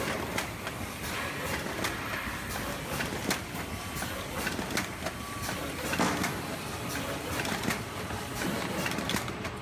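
Automatic cube-box tissue packing machine running: a continuous mechanical clatter with frequent sharp clicks and knocks from its moving parts.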